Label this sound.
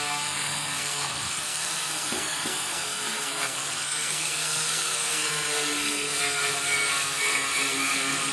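power tool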